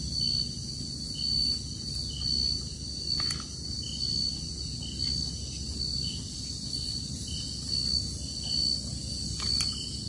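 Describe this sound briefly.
Night insect chorus of crickets.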